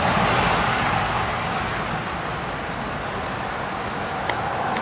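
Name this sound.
cricket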